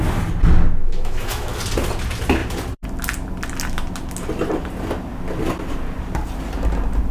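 A single sharp knock about half a second in, then, after a break, light crinkling and rustling as a plastic pack of nameko mushrooms is handled and set down on a wooden board.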